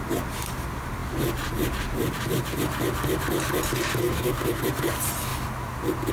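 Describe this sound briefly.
Coloured pencil hatching on paper.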